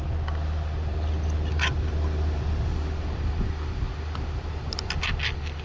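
A steady, loud low rumble starts abruptly, with a few short sharp clicks about two seconds in and a quick cluster of them near the end.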